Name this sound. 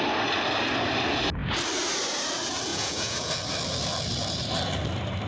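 jet aircraft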